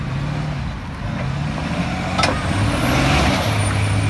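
Full-size pickup truck's engine running under load as it pulls another pickup on a tow line, growing louder after about two seconds. A sharp crack about two and a half seconds in, and a high whistle that rises and falls near the end.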